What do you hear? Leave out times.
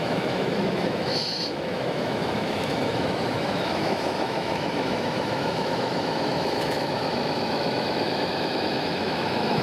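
Steady mechanical running noise of 1:16 scale radio-controlled model trucks and construction machines, a dense rumble with a faint whine that comes and goes.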